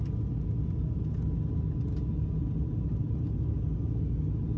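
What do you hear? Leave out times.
Steady cabin noise of a turboprop airliner in flight: an even, loud low rumble of engines and airflow with a thin steady tone above it.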